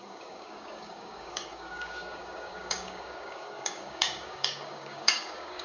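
Fork clinking and scraping against a plate of food, about six short clicks from about one and a half seconds in, the loudest near the end.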